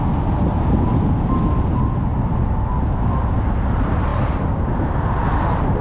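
Steady low rumble of road and wind noise from a car driving, with a brief swell of noise about four and a half seconds in as a car passes.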